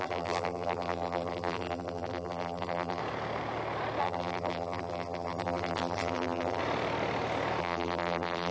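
A steady engine hum, as of an engine idling, with broad noise over it. It grows a little louder about six seconds in.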